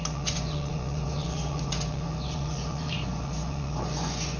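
A steady low hum with a few faint, short clicks and rustles as onion slices are laid by hand into a foil-lined dish.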